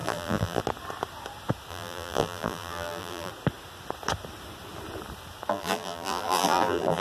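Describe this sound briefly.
Handling noise from a cardboard packaging box being gripped and moved by hand: scattered clicks and short rustles.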